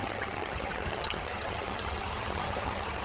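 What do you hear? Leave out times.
River shallows trickling and gurgling around a camera held at the water's surface.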